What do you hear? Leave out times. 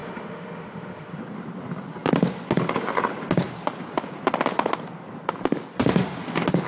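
Aerial firework shells bursting overhead: sharp bangs at irregular intervals, some in quick runs of two or three, some trailing off in a spray of crackling.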